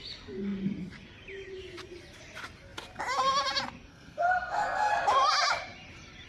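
Baby goat bleating: a faint low call about half a second in, then two loud, wavering bleats, the second one longer and louder.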